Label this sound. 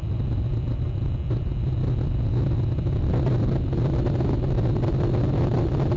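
rumble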